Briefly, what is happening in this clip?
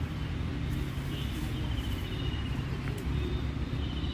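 Riverbank outdoor ambience: a steady low rumble with several short, high, rapid trills of bird calls.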